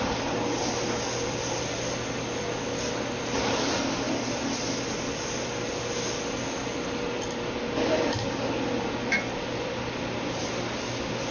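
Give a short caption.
Egg-and-cabbage toast patties sizzling on a flat steel griddle, the hiss swelling and easing. A metal spatula and tongs clink and scrape a few times, over a steady low hum.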